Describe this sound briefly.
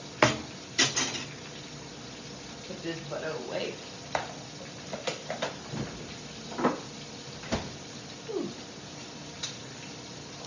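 Food sizzling steadily in a hot frying pan.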